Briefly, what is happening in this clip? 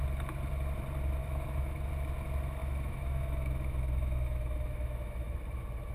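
Cessna 182's six-cylinder piston engine and propeller running at taxi power, heard from inside the cabin.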